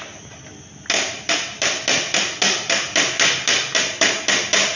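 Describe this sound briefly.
A plastic colander tapped over a metal cooking pot to knock rice into it. There are a few single knocks.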